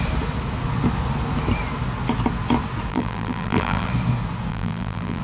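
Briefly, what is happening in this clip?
Scattered small clicks and taps from handling a small carbon-fibre RC helicopter frame and a hex screwdriver while its screws are loosened.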